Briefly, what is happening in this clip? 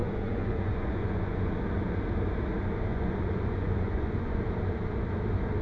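Steady, even hum and hiss of a room air-conditioning unit running, with no change in level.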